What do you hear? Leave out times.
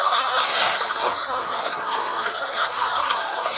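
Audience laughing and chuckling.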